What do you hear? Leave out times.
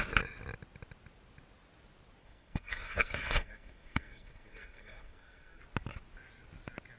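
Handling noise from a camera being gripped and turned.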